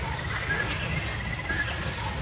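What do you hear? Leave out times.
Steady high-pitched insect drone.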